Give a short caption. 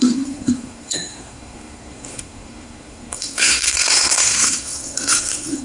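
A dry block of Hao Hao instant noodles crackling as it is crushed and crumbled between fingers, with the broken fragments falling into a glass bowl.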